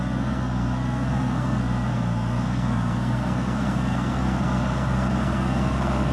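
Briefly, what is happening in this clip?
JCB 3DX backhoe loader's diesel engine working under load as the front bucket pushes and levels soil. The engine note rises and falls several times as the load changes.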